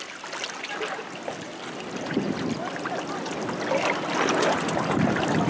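Small waves lapping and splashing among shoreline rocks, a fizzing run of little splashes that grows steadily louder, with wind starting to buffet the microphone near the end.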